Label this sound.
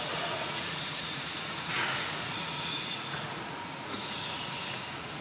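workshop noise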